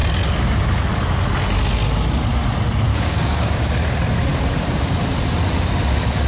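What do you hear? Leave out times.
Several vintage tractor engines running at low speed as a line of tractors drives slowly past one after another, a steady low chugging rumble.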